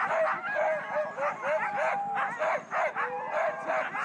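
A harnessed team of Siberian huskies barking, yipping and howling all at once while held at the start line, several dogs overlapping in a dense chorus of quick barks with a few drawn-out howls. It is the excited noise of sled dogs waiting to be let go.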